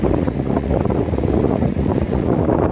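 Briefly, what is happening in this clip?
Strong wind buffeting the microphone, a loud, gusting low rumble that rises and falls.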